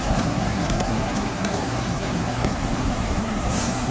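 Battery-powered toy car switched on and running, giving a steady, engine-like rumbling noise, with a brief hiss near the end.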